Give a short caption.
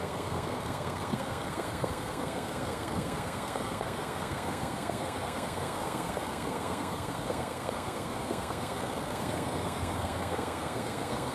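Steady rushing water noise of rain falling on the sea, with surf washing at the shore.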